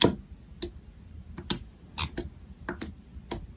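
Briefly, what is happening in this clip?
Slime being stirred with a small spatula in a glass bowl.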